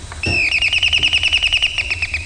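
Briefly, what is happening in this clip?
A small songbird trilling.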